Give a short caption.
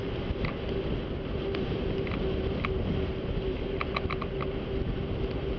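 Wind rushing over the microphone of a camera on a moving bicycle, with road noise, a steady hum and scattered small knocks and rattles.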